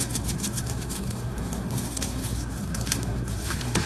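Hand rubbing dry seasoning into raw pork loin on a metal sheet pan: faint, scratchy rubbing made of many small sounds, with one brief louder sound near the end.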